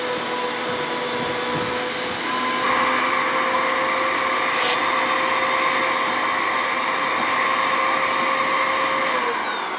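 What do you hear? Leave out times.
Bissell upright vacuum cleaner running steadily with a high motor whine while sucking up clumps of fluff through its hose, with scattered soft knocks.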